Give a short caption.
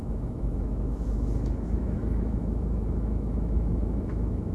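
Steady low rumble of city street traffic, with a couple of faint short clicks.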